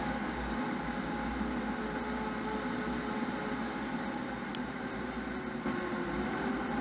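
Fire engine driving, heard from inside the cab: a steady engine drone over road noise, its pitch rising slightly at the start and dipping near the end.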